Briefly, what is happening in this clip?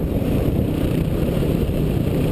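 1999 Yamaha WR400F single-cylinder four-stroke dirt bike engine running under load while riding through sand, mixed with heavy wind noise.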